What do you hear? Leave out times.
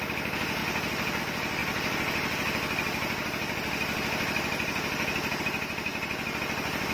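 Horizontal log bandsaw mill running steadily as its blade saws through a log of red hardwood, a continuous machine drone with a higher steady whine over it.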